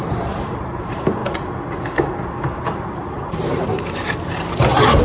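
Packaging being handled while a blender is unboxed: scattered clicks and scrapes of box and packing material, with a louder rustle and a short squeak about five seconds in.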